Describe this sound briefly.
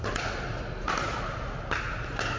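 Paddles hitting a plastic pickleball back and forth in a rally.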